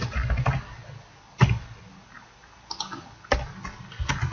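Computer keyboard typing: a quick run of keystrokes at the start, then a single sharp click about one and a half seconds in and a few more scattered clicks near the end.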